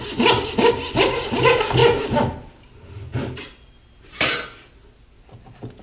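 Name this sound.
hand saw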